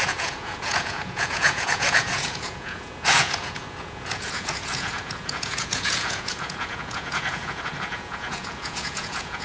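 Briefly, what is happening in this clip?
Rubbing and scratching noise with many small clicks as a robot teddy bear moves its arms and body, its plush fur brushing close to the microphone.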